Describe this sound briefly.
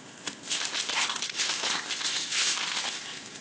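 Small clear plastic bags of diamond-painting drills crinkling as fingers handle and turn them, in irregular bursts with short pauses.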